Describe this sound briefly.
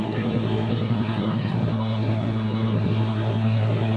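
Engine running with a steady low drone that grows gradually louder.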